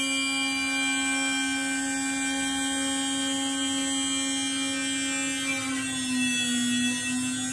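CNC router cutting a sheet of HDPE: a steady motor whine made of several tones, its pitch dipping slightly about five seconds in and rising back near the end.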